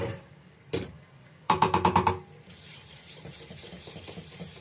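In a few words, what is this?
frying food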